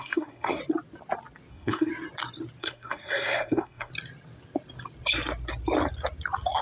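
Close-miked mouth sounds of someone eating chewy bakso aci (tapioca meatballs) and instant noodles in broth: wet chewing and biting with many short clicks. There is a brief slurp of noodles about three seconds in.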